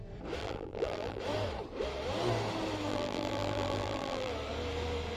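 The twin electric motors of a DIY electric surfboard's water-jet drives, drawing water through the jets. They are revved in short bursts, then held as a steady rush of water with a motor whine that drops slightly in pitch near the end.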